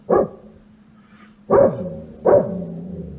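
A dog barking four times, short single barks spaced about a second apart, with a faint low hum underneath.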